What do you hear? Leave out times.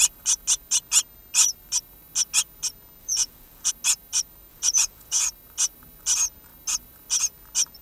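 Great tit nestlings begging in the nest box.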